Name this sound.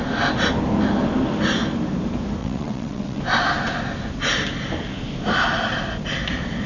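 breathing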